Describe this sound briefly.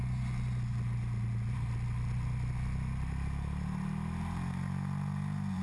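Sport motorcycle engine heard from an onboard camera at track speed: the revs climb and fall through the gears and dip sharply with quick blips on braking, over steady wind and road noise.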